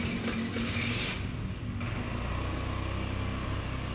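Small motor scooter engine idling steadily, with a rushing hiss over it for the first second or so.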